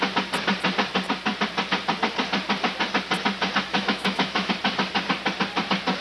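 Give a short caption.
Advance steam traction engine running steadily, belted to a prony-brake dynamometer, with a rapid, even beat of exhaust chuffs and a hiss of steam over a steady low hum.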